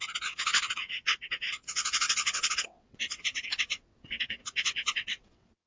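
Alcohol marker nib scratching across paper in rapid back-and-forth colouring strokes, about eight a second. The strokes come in runs with two brief pauses and stop shortly before the end.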